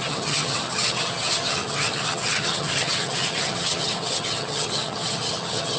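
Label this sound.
sandpaper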